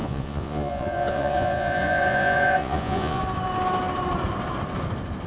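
Miniature train's horn sounding two blasts, each a chord of steady tones. The first lasts about two seconds, and the second, shorter one follows straight after at a different pitch, over steady wind and outdoor noise.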